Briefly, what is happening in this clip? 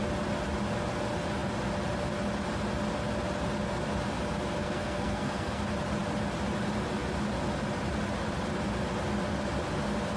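Steady machinery hum with a few held tones, unchanging throughout.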